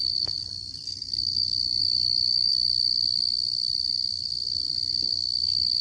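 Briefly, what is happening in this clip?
Chorus of night insects trilling steadily at one high pitch, with a few brief dips in level.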